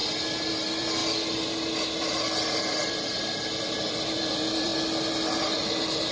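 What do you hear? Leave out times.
Steady mechanical whine and hiss from a Lockheed C-5M Super Galaxy's ground-running systems while its aft cargo ramp lowers, with several steady tones that hold without a break.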